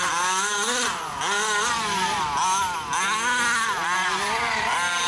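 Small two-stroke petrol engine of a 1/5-scale RC off-road truck. The engine revs up and drops back again and again as the throttle is worked, with a high, buzzing, chainsaw-like note.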